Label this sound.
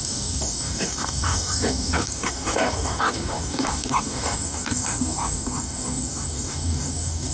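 dog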